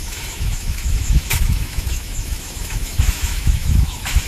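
A bamboo stick tamping down inside a green bamboo tube, making irregular dull low thuds, with one sharp knock about one and a half seconds in.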